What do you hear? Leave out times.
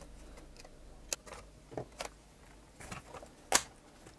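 Irregular sharp plastic clicks and snaps with low handling thuds: a Lenovo laptop's plastic case being turned over and its keyboard top cover pried off its clips.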